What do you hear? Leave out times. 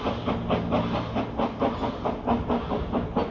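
BR Standard Class 4MT 4-6-0 No. 75078 working hard.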